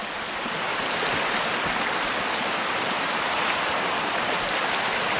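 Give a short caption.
Shallow river rushing over rocks.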